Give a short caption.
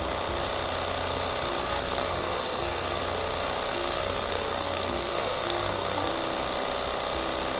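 Meltec portable air compressor running steadily as it pumps up a newly fitted winter tyre, its gauge at about 200 kPa.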